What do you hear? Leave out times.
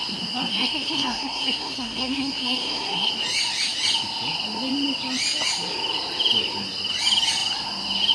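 Birds calling and chirping in the bush.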